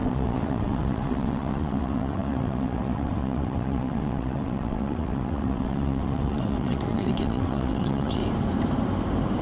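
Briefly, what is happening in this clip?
Steady road and engine noise of a car at motorway speed, heard from inside the cabin.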